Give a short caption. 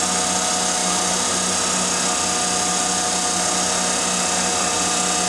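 1952 Heald 271 Size-Matic internal grinder running in its automatic cycle: a steady mechanical hum with a constant high whine from the grinding spindle and motors, unchanging throughout.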